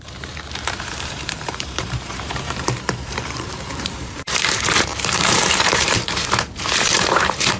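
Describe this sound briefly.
Slime covered with a printed paper sheet being pressed and kneaded by hand, giving paper crinkling and crackling.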